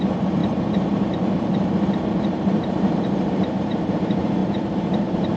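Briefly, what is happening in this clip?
Semi truck driving down a mountain grade, heard inside the cab: the engine and road noise make a steady drone with a low hum. A faint, rapid, regular ticking runs over it.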